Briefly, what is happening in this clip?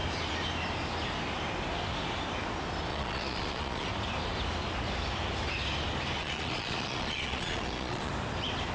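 Small birds chirping.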